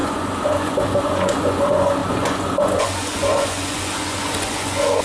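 Sliced onions sizzling steadily in hot oil in an aluminium pressure cooker, being fried toward golden brown, with a wooden spatula stirring and scraping the pot now and then.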